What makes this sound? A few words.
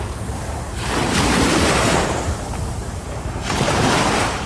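surf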